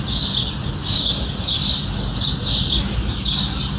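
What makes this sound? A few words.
bird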